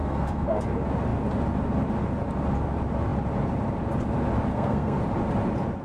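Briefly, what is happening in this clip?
Steady low drone of a tour bus's engine and tyres on the highway, heard from inside the cabin.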